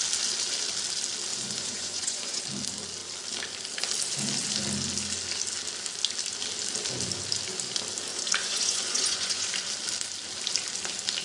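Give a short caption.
Batter-coated chicken pieces frying in hot oil in a kadai: a steady sizzle with scattered small crackles and pops.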